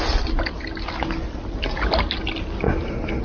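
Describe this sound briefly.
Water splashing and trickling in short bursts.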